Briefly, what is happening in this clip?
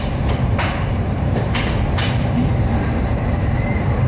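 A steady, loud low rumble, with a few light clicks scattered through it.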